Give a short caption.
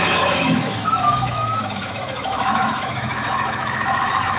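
Tata tipper truck's diesel engine running steadily as the raised dump body unloads soil.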